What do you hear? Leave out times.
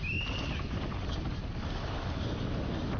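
Wind buffeting the microphone over the rumble and rattle of a downhill mountain bike ridden fast over rough ground.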